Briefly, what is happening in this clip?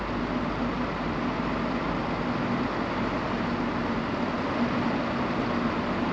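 Steady road noise heard inside a moving car's cabin: tyres on asphalt and the engine running at cruising speed, with a steady low hum underneath.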